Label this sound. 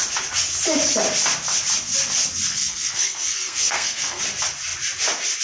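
chalkboard eraser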